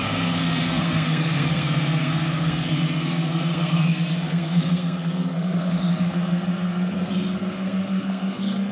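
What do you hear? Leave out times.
Blue Angels F/A-18 jet engines running on the ground during engine start-up, a steady high whine over a low drone that rises in pitch several times as the engines spool up.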